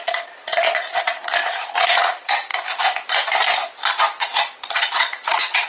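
Nail scissors cutting round a thin aluminium drink can: a steady run of sharp metallic snips, about two a second.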